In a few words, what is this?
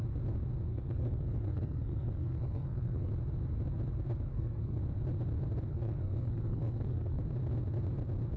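rumble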